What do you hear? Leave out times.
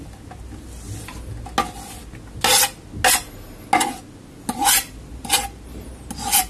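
A knife blade scraping grated carrot off the metal face of a stainless steel box grater in a series of short scraping strokes.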